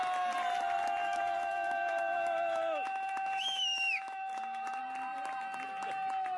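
Spectators' long, drawn-out goal shout after a goal: several voices hold one note for about seven seconds, one dropping out about halfway and a brief higher cry sliding down just after it.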